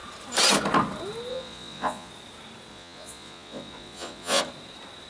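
A few short scraping, rubbing noises from work on a high-pressure sodium wall pack light being fitted to a wooden porch post, the loudest about half a second in.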